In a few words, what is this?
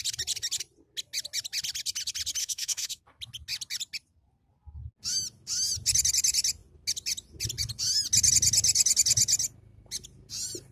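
sunbird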